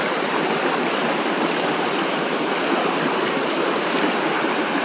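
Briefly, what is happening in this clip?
Steady rushing of flowing river water, an even, unbroken noise.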